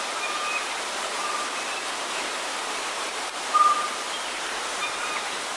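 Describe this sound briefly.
Waterfall and stream rushing steadily, with a few short whistled bird calls over the top.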